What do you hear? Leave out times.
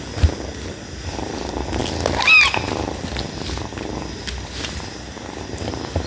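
Kittens purring close to the microphone, with two short, high-pitched kitten mews rising and falling in pitch.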